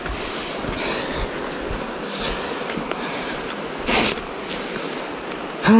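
Steady rushing of a river, with light footsteps crunching over dry leaves and grass and one short, sharp sniff about three and a half seconds in.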